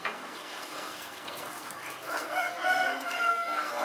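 A rooster crowing once, a single long held call starting about halfway through, over the running noise of a rotary chicken plucker drum.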